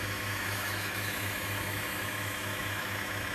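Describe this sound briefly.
Optician's hand edger running with a steady motor hum while the edge of an Essilor Varilux Digitime progressive lens is ground by hand against its spinning wet wheel, a continuous grinding rasp over the hum.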